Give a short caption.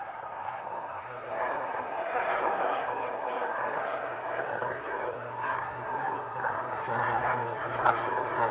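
Sikorsky S-76C twin-turbine helicopter taking off and flying past, its rotors beating steadily.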